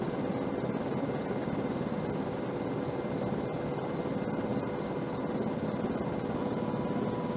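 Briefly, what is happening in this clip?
Steady helicopter engine and rotor noise with a fast, even pulsing.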